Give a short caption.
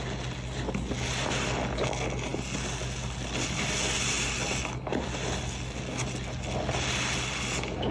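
A wet, soapy sponge being squeezed and rubbed.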